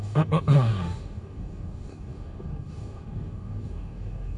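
Dodge Grand Caravan's engine and drivetrain giving a steady low hum inside the cabin as the van moves slowly across the lot. A brief louder burst of clicks comes about half a second in.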